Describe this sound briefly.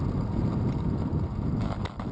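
Wind buffeting a handlebar-mounted GoPro Hero 2's microphone with road and tyre rumble from a bicycle riding along a paved road.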